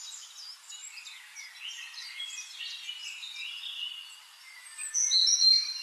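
Birds chirping and singing, many short high calls overlapping, with a louder burst of calls about five seconds in.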